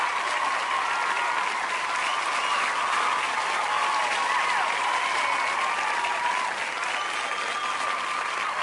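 A large theatre audience applauding steadily, with cheering voices over the clapping.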